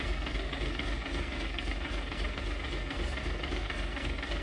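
Truck engine idling steadily with a low, even clatter.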